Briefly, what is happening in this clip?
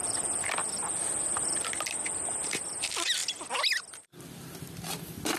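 Soundtrack of a hatching baby dinosaur.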